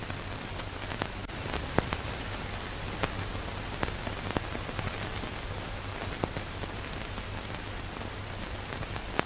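Steady hiss over a low hum, with a sharp click or pop every second or two, like the surface crackle of an old film soundtrack.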